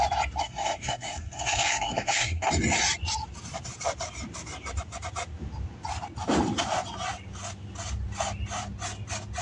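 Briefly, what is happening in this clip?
Steel wool rubbed lightly back and forth over a painted fish blank, buffing the paint: rapid scratchy strokes that come in spells with short pauses.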